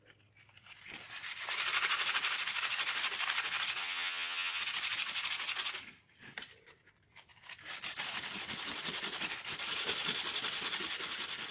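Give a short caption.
Sandpaper rubbed by hand over the old wood of a lantern frame: steady scratchy strokes, broken by a few short pauses.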